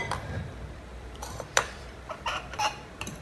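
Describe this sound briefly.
Metal spoons clinking and scraping against a porcelain bowl while eating.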